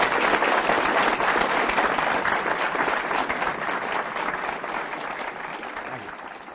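Lecture audience applauding, a dense patter of many hands clapping that fades away gradually toward the end.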